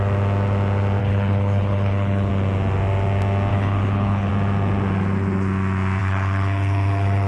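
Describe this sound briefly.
Paramotor engine and propeller running hard in flight, a steady loud drone.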